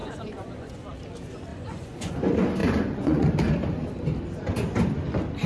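Several young people's voices talking at once, unclear chatter that grows louder about halfway through, with a few short knocks among it.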